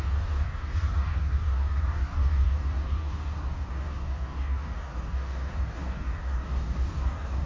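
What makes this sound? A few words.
crossing bell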